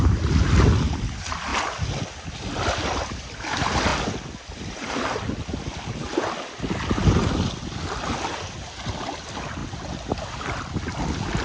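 Small lake waves washing against the shore, with wind buffeting the microphone as a low rumble in the first second or so.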